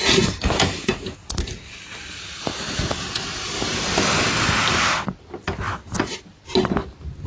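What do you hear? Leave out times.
Small clicks and knocks of a hand turning and handling a rusty metal shaft inside a Philips record player mechanism.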